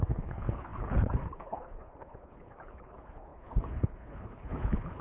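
Wind buffeting the camera's microphone in irregular gusts, over river water lapping and sloshing close to the microphone.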